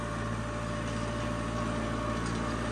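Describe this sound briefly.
Farm tractor engine running steadily.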